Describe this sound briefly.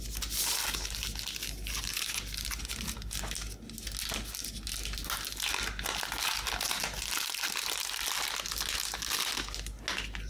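Candy wrappers being torn open and unwrapped by hand: the crinkle and tear of a chocolate bar's foil and paper wrapping, and of a small plastic wrapper.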